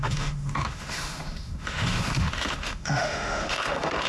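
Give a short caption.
Wiring and plastic dash trim being handled: irregular rustling, scraping and small clicks as wires are fed and pulled through the opened centre dash.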